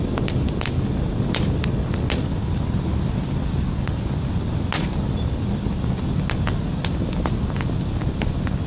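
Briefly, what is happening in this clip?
Wood fire burning in a fireplace: a low steady hiss and rumble of the flames.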